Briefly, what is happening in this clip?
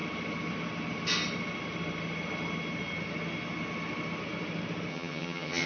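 Truck-mounted concrete pump running steadily, its engine and machinery droning under a thin, steady high whine.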